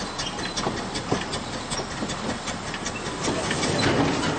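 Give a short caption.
Narrow-gauge steam locomotive running, with clattering and the click of wheels on rail.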